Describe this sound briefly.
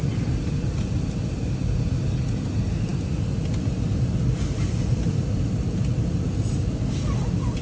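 Steady low rumble of engine and airflow noise inside an Airbus A380-800 passenger cabin, heard from the upper deck, with a few faint, brief clicks.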